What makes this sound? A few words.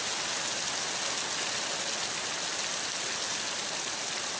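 rain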